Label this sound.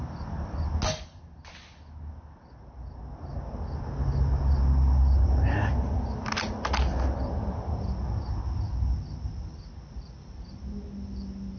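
air rifle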